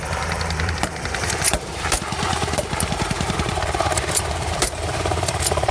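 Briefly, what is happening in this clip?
UH-60 Black Hawk helicopters landing and lifting off: a steady, heavy rotor and turbine drone. Many sharp cracks, irregularly spaced and louder than the drone, break through it all the way.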